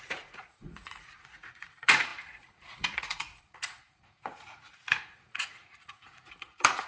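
3D-printed plastic support bars being snapped off printed lithophanes by hand: a series of sharp snaps and clicks with plastic parts scraping and clattering between them. The loudest snaps come about two seconds in and again near the end.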